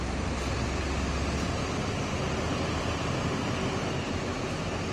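Diesel bus engine running with road traffic noise around it; the deep engine rumble fades about two seconds in.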